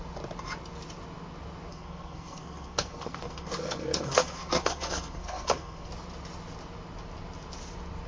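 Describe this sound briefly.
Trading cards in plastic sleeves being handled and set down on a tabletop: soft plastic rubbing.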